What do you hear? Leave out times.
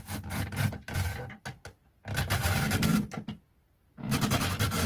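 Carrots being shredded in a hand-cranked rotary drum grater.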